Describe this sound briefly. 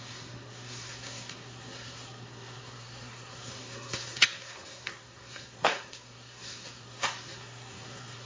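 Sheets of paper being handled on a tabletop: short rustles and taps at intervals as paper is lifted and laid down.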